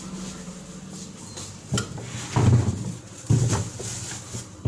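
Food being put into a refrigerator by hand: a click about two seconds in, then three louder dull bumps and rustles as a plastic bag is handled against the fridge's shelves and drawer.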